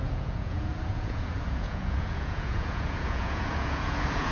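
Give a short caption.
A car passing on the street.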